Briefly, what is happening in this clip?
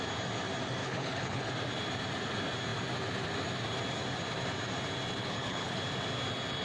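Turboprop airliner engine running steadily on the apron: a loud, even rushing noise with a thin, high, steady whine.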